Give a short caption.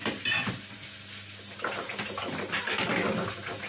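Eggs being handled in the kitchen: clicking against one another as they are lifted from a carton tray and set into a plastic bowl, with knocks at a glass bowl of beaten egg.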